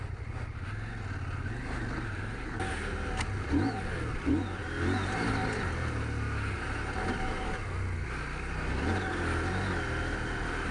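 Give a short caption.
CF Moto 800MT Touring's parallel-twin engine running steadily at low speed on a dirt track, with a couple of brief knocks over bumps.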